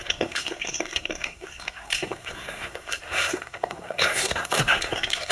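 Eating sounds of someone biting into a grilled, juice-filled sausage and chewing it: a run of short, sharp clicks and wet crackles that grow denser about four seconds in.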